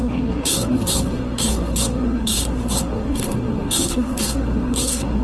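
Knife slicing a red onion half by hand into thin slices. Each cut is a short, crisp hiss, coming about once a second and sometimes in quick pairs.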